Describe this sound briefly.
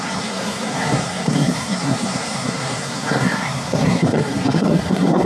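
Boat engine running steadily while the boat cruises along the river.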